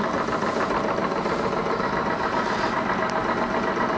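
Small electrically heated two-cylinder Stirling engine running steadily, its flywheel turning a small generator through a pulley that powers LED loads; an even, unchanging mechanical running sound.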